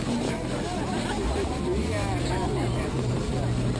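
Indistinct chatter of several voices at a distance, with a low steady motor hum that comes in past the first second and steps up in pitch a little after halfway through.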